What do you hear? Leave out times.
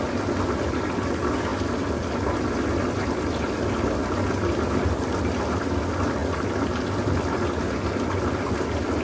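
Steady bubbling hiss of a pot boiling on the stove.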